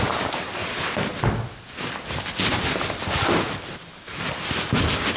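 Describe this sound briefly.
Footsteps of two tango dancers on a chipboard floor: a handful of separate, irregularly spaced thuds and shoe scuffs as they step and pivot in embrace.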